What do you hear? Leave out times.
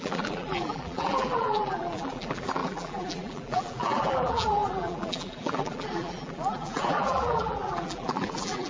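Tennis rally on a hard court.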